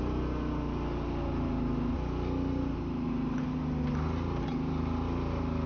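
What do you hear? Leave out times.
Treefarmer log skidder's diesel engine working under load while dragging a hitch of logs, its pitch rising and falling with the throttle.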